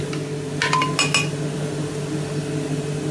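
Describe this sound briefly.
Spatula scraping and tapping a blender jar against a glass bowl while emptying thick mayonnaise into it.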